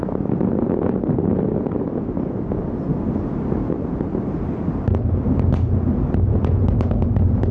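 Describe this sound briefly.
Aerial firework shells bursting about 2.5 km away.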